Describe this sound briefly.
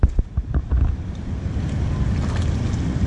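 Wind buffeting the microphone in a low rumble over rushing shallow river water.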